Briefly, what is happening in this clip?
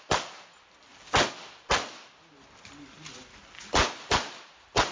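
Single-stack 1911 pistol in .45 ACP firing a rapid string of about fourteen shots, mostly in quick pairs (double taps on each target), with short pauses between pairs as the shooter moves and transitions.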